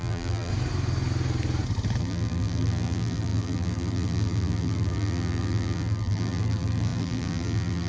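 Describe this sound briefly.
A Honda ATV's engine running under way, heard from the rider's seat.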